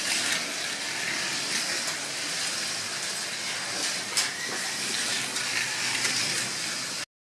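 Slot cars running laps on a wooden track with copper-strip lanes: a steady whirring hiss of the small electric motors and pickup braids on the rails, with a few sharp clicks. It cuts off suddenly near the end.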